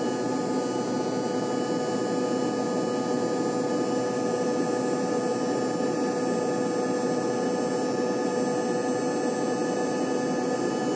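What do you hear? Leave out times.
Embraer 145's rear-mounted Rolls-Royce AE3007 turbofans at takeoff thrust, heard from a cabin seat right beside the engine: a steady roar with high whining tones through liftoff and the initial climb.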